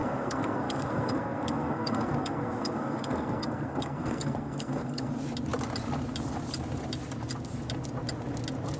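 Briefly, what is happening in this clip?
Steady road and engine noise inside the cabin of a 2008 Chevrolet Malibu with a four-cylinder engine, driving along.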